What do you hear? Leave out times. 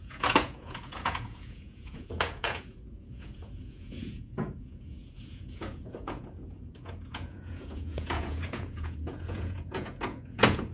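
Irregular plastic clicks, snaps and knocks from a laser printer's covers as the side cover is worked loose by hand and with a flathead screwdriver, its clips tight on a new machine.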